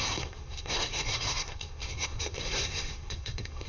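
Leather lace pulled through a drilled hole in a dried gourd's rim and rubbing against the hard shell: a brief rasp at the start, then small scratchy clicks and rustles as fingers work the lace snug.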